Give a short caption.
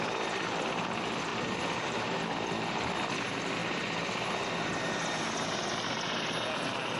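Large Indian Air Force helicopter's rotors and turbine engines running steadily as it comes in and settles on the helipad.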